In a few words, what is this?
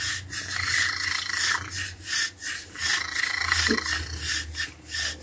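scratching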